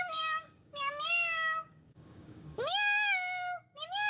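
A child imitating a cat: three drawn-out meows, each rising at the start and then held for most of a second.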